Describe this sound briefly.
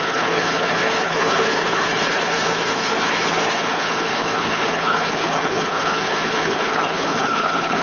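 Makita Numazu (Rabbit) FL-H7500 engine-powered leaf blower running steadily, its engine note carrying a high steady whine over the rush of air from the nozzle.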